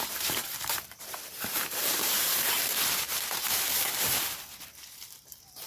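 Rustling and crinkling, with many small clicks, that dies down about four and a half seconds in.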